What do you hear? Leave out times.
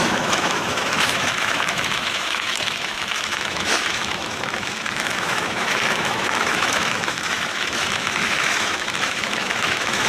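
Cannondale mountain bike rolling down a dry dirt and gravel single-track: a steady gritty hiss of tyres on the trail with many small scattered clicks and rattles.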